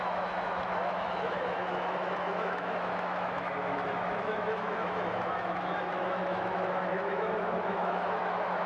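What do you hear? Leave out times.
Large arena crowd cheering and roaring after a buzzer-beater.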